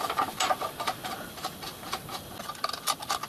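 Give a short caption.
Small metal parts and hand tools clinking and rattling while a miniature steam locomotive's frame is taken apart, unscrewing the brake actuator column assembly with a spanner and screwdriver. The clicks come in bunches.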